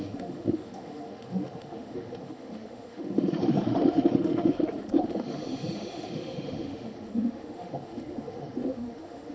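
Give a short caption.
Scuba regulator breathing underwater.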